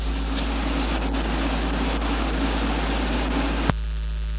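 Constant low mains hum on the recording, with a steady rushing noise over it. The noise stops with a sharp click about four seconds in, at a splice in the tape, and the hum carries on alone.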